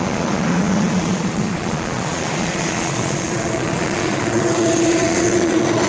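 Freight train rolling past, a steady rumble of boxcar wheels on the rails. About halfway through, a steady humming tone comes in and grows louder, then the sound cuts out for a moment near the end.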